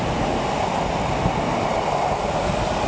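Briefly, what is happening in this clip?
Odakyu 3000 series electric train pulling out of the station and accelerating past.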